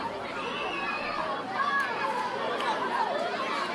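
Many children's voices chattering and calling out at once, an indistinct din of a group of children at play, with a few louder calls about halfway through.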